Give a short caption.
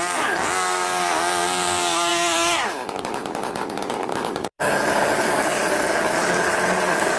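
Small model glow-fuel engines of RC pulling tractors running flat out, a high-pitched buzzing note whose pitch wavers up and down as the load changes during the pulls.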